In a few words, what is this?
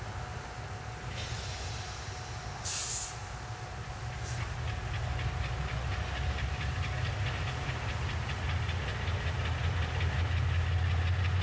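diesel locomotive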